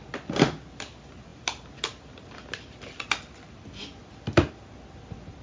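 Irregular sharp clicks and taps of hard plastic, about nine spread over a few seconds, the loudest about half a second in and near four and a half seconds in: an ink pad in its plastic case and a clear acrylic stamp block being handled and tapped together during inking.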